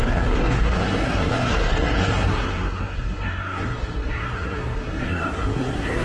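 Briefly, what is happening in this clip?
Passenger train running past close by on the tracks: a steady rolling rumble of wheels on rail with faint, regularly repeating high squeaks or clicks from the running gear.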